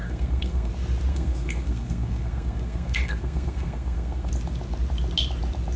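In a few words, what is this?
water drips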